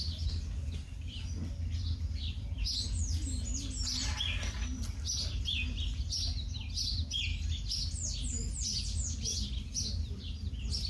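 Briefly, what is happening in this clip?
Many small birds chirping, short high calls in quick, overlapping runs, over a steady low hum.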